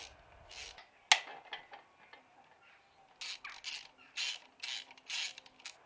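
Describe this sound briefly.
Hand socket ratchet clicking in short groups of strokes as it turns bolts on a Honda D-series engine.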